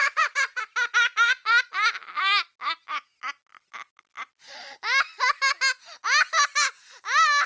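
A baby laughing in rapid high-pitched giggles, each short burst rising and falling in pitch, about four or five a second; the giggling eases off briefly near the middle, then picks up again.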